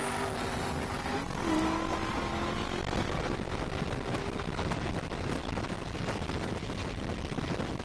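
Modified V8 street-race cars accelerating hard in a roll race, heard from a moving camera car: loud engine and exhaust noise mixed with wind rush, the engine pitch changing as the cars pull, with a brief high whine rising near the start. Just before the end it cuts to a steadier, even engine drone.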